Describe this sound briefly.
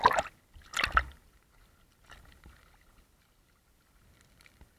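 Seawater splashing and gurgling around a camera at and just under the sea surface, in short irregular spells with quiet gaps between them.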